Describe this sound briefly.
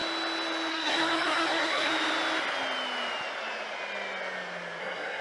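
Techno CNC router spindle running with a high whine over the steady rush of a shop vacuum on the dust shoe while it mills a pocket in hardwood.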